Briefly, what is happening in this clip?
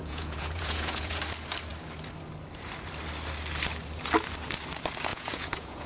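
Dry twigs, brush and dead leaves crackling and snapping as someone pushes through a thicket, with branches scraping against clothing and many irregular sharp snaps. A steady low hum runs underneath.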